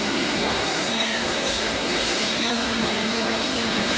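Hyundai HPW105 portable electric pressure washer running steadily: a constant motor-and-pump hum under the loud hiss of the high-pressure water jet.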